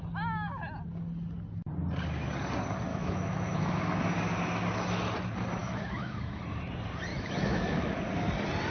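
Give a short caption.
A 6S brushless electric RC car's motor whining up and down with the throttle, with its tyres spraying dirt.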